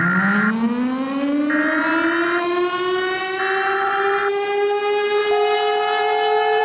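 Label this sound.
siren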